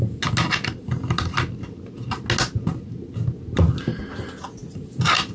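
Hard plastic clicks and knocks as 3D-printed silk PLA tiles are handled and pressed onto the front of a printed box. The clicks are irregular, with a few louder knocks among them.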